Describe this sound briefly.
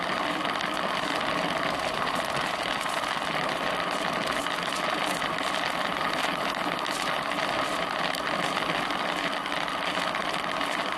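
Steady road and wind noise from a road bike rolling along on asphalt, heard through a bike-mounted camera, with many small ticks and rattles throughout.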